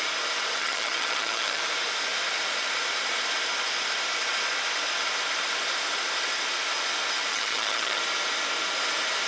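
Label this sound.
lathe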